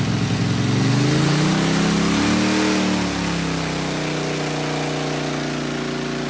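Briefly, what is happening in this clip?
Hot-rodded Briggs & Stratton Vanguard V-twin (long rods, shaved pistons, decked heads, high compression) running wide open on an engine dyno.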